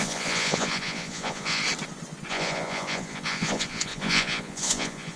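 A person walking through dry grass and brush, with rustling, scuffing footsteps and hard, panting breaths.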